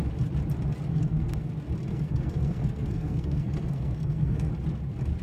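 Cabin noise inside a moving 1977 Honda Civic CVCC: a steady low rumble from its four-cylinder engine and tyres while driving.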